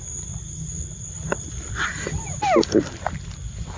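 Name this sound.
monkey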